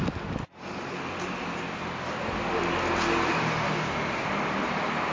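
Steady outdoor background noise with faint voices in it, slowly growing louder; the sound drops out completely for a moment under a second in.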